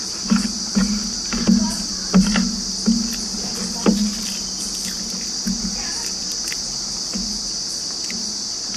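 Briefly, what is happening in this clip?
Eating sounds of rice being eaten by hand.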